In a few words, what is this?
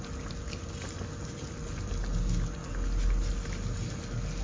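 pouring liquid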